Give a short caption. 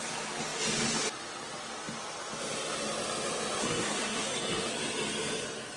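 AGARO Primo 1400-watt bagless canister vacuum cleaner running steadily, sucking up scattered debris through its floor brush. Its noise jumps in loudness and tone several times.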